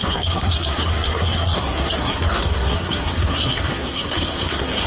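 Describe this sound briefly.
A brood of ducklings and chicks peeping faintly and continually as they feed, with many quick high peeps overlapping, over a steady low rumble.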